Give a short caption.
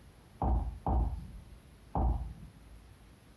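Soft, short knocking clicks of media-player menu navigation, eight in all.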